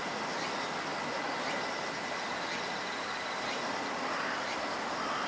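Steady outdoor background noise: an even hiss with a faint, steady high tone running through it and no distinct events.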